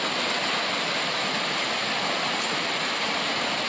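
Steady rain falling, an even hiss of water with no let-up.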